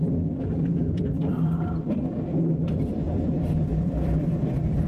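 Heavy diesel machinery running: a steady low engine hum and rumble, with a few faint clicks and knocks.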